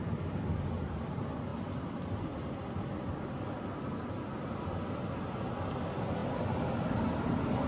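Steady low rumbling outdoor background noise, with no distinct events.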